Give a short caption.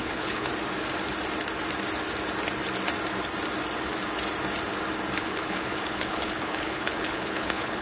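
Salmon fillet cooking on a foil sheet in a pan: a steady sizzle with many small crackles and pops, over a steady low hum.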